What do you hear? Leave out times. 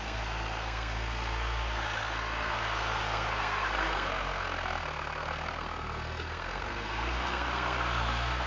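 Mahindra Arjun Novo 605 tractor's 57 hp turbo diesel engine, with a modified diesel pump, running steadily as it works a field with a tillage implement.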